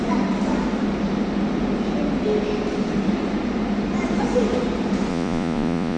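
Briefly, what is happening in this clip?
Steady hum and hiss of an indoor pool room.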